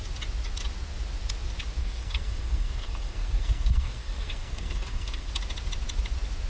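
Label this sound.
hand tools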